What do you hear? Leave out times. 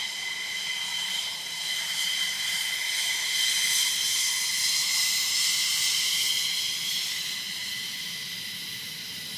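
F-15 jet engines running with a steady high-pitched whine over a rushing hiss.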